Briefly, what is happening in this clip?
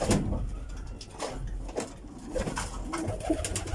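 Jacobin pigeons cooing in low, repeated coos, with a few short sharp clicks in between.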